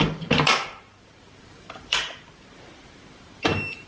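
Plastic housing of a Munbyn label printer knocking and clicking as it is set down and pushed into place on a shelf. A cluster of knocks comes in the first second, a single sharp click about two seconds in, and another short knock near the end.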